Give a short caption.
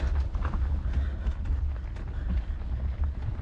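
Wind buffeting the camera's microphone in a steady low rumble while a mountain bike climbs a loose, stony gravel track, tyres crunching over the stones with scattered sharp clicks.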